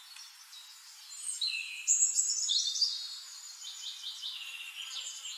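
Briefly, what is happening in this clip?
Songbirds singing.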